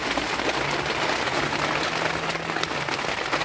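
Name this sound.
rain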